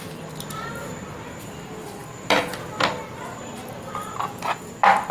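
Kitchen clatter while pork ribs are basted with a chimichurri marinade: a few sharp clicks and knocks of a basting brush and dishes, two spaced apart in the middle and a quick cluster near the end, the loudest about five seconds in.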